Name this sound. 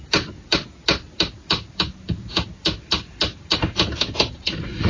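storage box lid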